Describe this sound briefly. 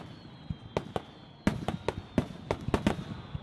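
Fireworks finale barrage.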